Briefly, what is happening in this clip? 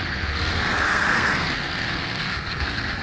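Motorcycle riding at a steady cruising speed: wind rushing over the microphone with engine and tyre noise underneath, swelling briefly a few times.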